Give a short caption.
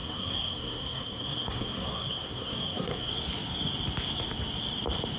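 Steady chorus of night insects chirring in an even, high band, with a few short, sharp taps and ticks scattered through it.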